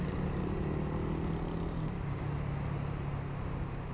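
Honda Winner X 150's single-cylinder engine running steadily under way, fitted with an aftermarket CBR exhaust, its pitch dropping a little about one and a half seconds in.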